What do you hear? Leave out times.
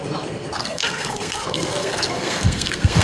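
Colocasia (taro) leaves being washed by hand in a steel bowl of water: irregular small splashes, sloshing and drips as the hands press and swish the leaves.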